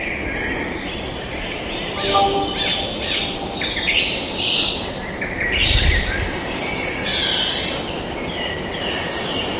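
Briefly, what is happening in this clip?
Several birds singing at once, a busy chorus of chirps and quick runs of repeated falling notes.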